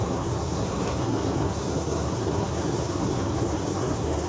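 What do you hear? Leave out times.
Drum-type chicken plucking machine running steadily, its spinning drum tumbling chickens against the rubber plucking fingers to strip their feathers.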